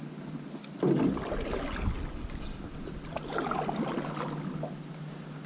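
Canoe paddling on a river: a sudden loud knock about half a second in as the paddle stroke starts, then splashing and rubbing of a second stroke around three seconds in, the paddler's arm brushing close to the microphone.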